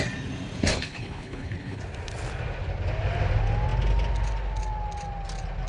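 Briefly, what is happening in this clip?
Freight wagon wheels clack over rail joints a few times.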